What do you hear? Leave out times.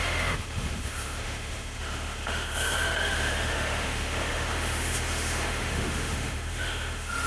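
Triumph Tiger 1200 motorcycle engine running at low speed in a steady low drone as the bike rolls slowly along.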